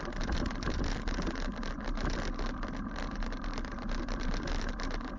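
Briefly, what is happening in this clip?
Bicycle riding over a rough grassy path, heard through an action camera.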